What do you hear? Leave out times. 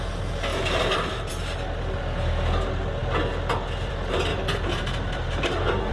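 Komatsu HB215LC hybrid excavator's diesel engine running steadily under load, with repeated clanks and knocks from the machine as it works.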